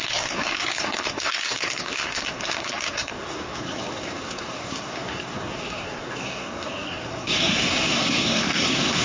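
Plastic bag crinkling as rice cakes are shaken out into a stainless steel mess tin, with small clicks as they land, then a faint trickle of water poured from a plastic bottle. About seven and a half seconds in, the sound cuts to a steady rushing noise with faint high steady tones.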